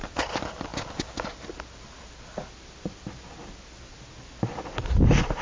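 Handling noise against a plastic pet enclosure: a quick run of light clicks and taps, then scattered knocks, with a louder bump and rustle about four and a half seconds in.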